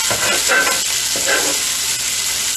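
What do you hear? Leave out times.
Steak, onions and asparagus frying in oil on a stovetop griddle pan: a steady sizzle and crackle.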